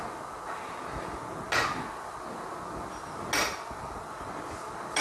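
Pizza-wheel cutter clicking against a stone countertop with each stroke through rolled dough: four short, sharp clicks, about one every 1.7 seconds.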